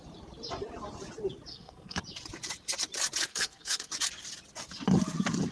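Small clicks and taps of metal and plastic parts of a powder fire extinguisher being handled on a wooden table, with one dull thump about five seconds in as a plastic piece is set on the open bottle's neck.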